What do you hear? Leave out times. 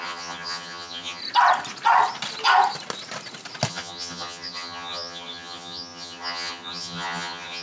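Boston terrier barking excitedly: a quick run of short barks.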